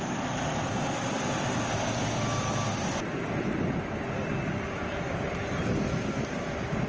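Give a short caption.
Diesel semi-trucks hauling shipping containers run close by, a loud steady engine noise.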